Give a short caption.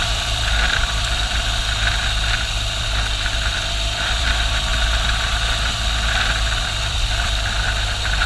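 BMW R1200GS boxer-twin engine running steadily at an even pace while riding a dirt track, with tyre and wind noise under it.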